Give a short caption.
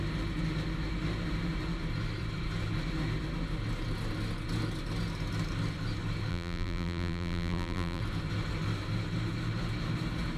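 Chevrolet race car's engine heard from inside the cockpit, running steadily at low revs as the car rolls slowly.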